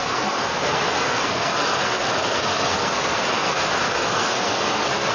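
Heavy rain falling, a steady loud hiss.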